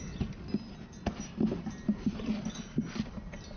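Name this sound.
hand work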